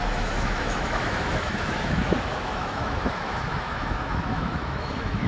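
Road traffic on a seafront road with a car driving close past, under heavy wind buffeting the microphone.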